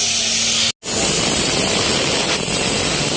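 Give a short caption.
Corded angle grinder with a thin cutting disc cutting through galvanized steel electrical trunking, cutting out the corner notches for a 90-degree bend.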